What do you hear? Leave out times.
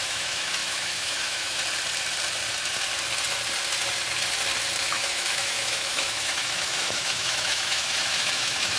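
Washed raw rice sizzling as it is stir-fried in oil with sautéed garlic, onion, ginger and turmeric in a nonstick wok, toasting before any liquid goes in. A slotted spatula scrapes and knocks against the pan now and then.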